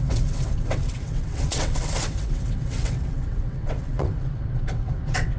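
A shrink-wrapped trading-card box being handled and slit open: scattered clicks and crinkles of plastic wrap and cardboard, with one sharp crackle about two seconds in, over a steady low hum.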